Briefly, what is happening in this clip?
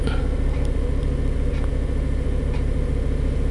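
Doosan 4.5-ton forklift's engine running steadily, heard from the driver's seat, with a few faint ticks.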